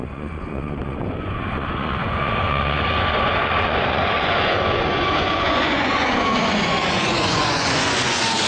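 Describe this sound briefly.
Boeing 777 freighter's twin jet engines at takeoff power as it climbs out and passes overhead.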